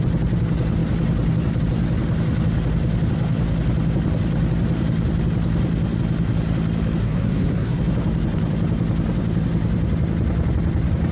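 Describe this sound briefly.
Bell UH-1 "Huey" helicopter in flight, heard from on board: the steady, rapid beat of its two-blade main rotor over the turbine engine, with a thin, steady high whine.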